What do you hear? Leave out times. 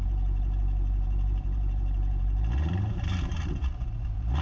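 A car engine idling steadily.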